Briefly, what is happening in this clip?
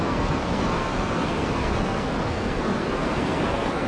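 Ocean surf breaking and washing up the sand, with wind rumbling on the microphone.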